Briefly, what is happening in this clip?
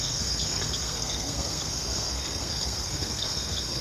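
A faint, steady insect chorus, an even high trill.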